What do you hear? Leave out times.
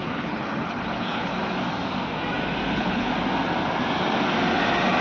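Vehicle engines running in stalled traffic, with a diesel bus idling close by: a steady low hum and rumble that grows slowly louder.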